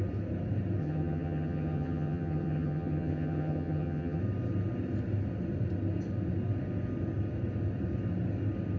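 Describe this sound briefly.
Jet airliner flight simulator's engine and airflow sound: a steady low rumble with a thin steady whine above it. Scattered faint clicks and creaks sound through it.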